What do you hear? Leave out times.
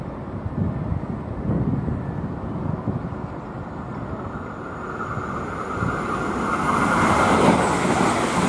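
Irish Rail 22000 Class InterCity Railcar, a diesel multiple unit, passing through the station at speed without stopping.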